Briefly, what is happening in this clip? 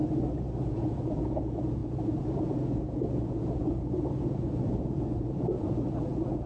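Flipper 630HT motorboat's engine running at low speed, a steady low rumble, with a few brief knocks.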